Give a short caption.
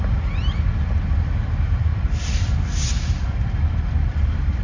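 Steady low vehicle rumble.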